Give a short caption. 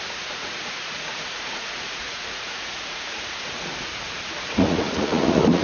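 Steady rain during a thunderstorm.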